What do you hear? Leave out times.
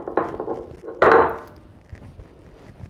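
Hands kneading a shortcrust pastry dough made with sunflower oil on a floured countertop: soft pressing, rubbing and light thuds of dough on the surface.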